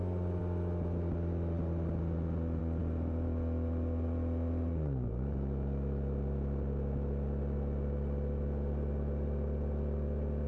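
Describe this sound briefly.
Sport bike engine running steadily under way, its revs slowly sinking and rising.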